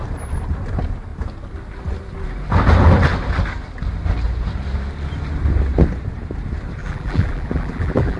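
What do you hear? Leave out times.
Wind buffeting the camera microphone: a steady low rumble.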